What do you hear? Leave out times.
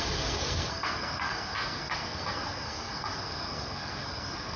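A few distant metal knocks as the steel frame is handled.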